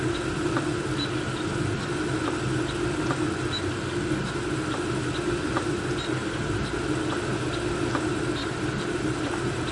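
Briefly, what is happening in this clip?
Voron V2.4 3D printer running a fast print: a steady whir of its cooling fans mixed with the hum of stepper motors as the toolhead moves, with faint light ticks.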